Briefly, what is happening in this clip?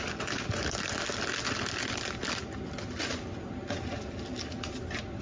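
Foil snack bag of nacho chips crinkling and crackling as it is handled.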